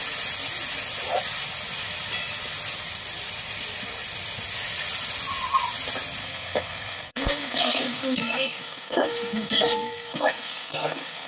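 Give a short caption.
Pointed gourd (parwal) slices sizzling as they fry in a metal kadai.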